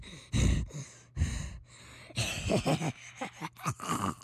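A person's voice making breathy non-word sounds in a string of short bursts, like gasps and groans, over a faint steady low hum.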